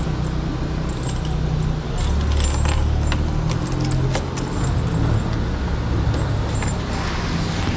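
Motorcycle engine running low and steady, with light metallic jingling and clicks like keys.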